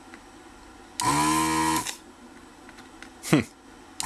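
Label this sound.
vacuum pump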